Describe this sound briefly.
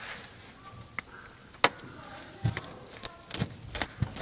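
Gloved hands working wires inside an open breaker panel: scattered light clicks and rustles of wire and small metal parts being handled.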